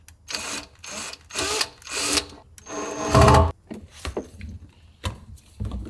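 A few short bursts from a cordless drill-driver, then a loud thump about three seconds in and light knocks and scrapes as a garbage disposal unit is pushed up and twisted onto its sink mounting ring.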